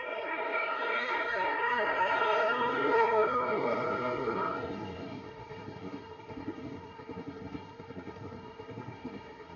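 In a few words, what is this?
train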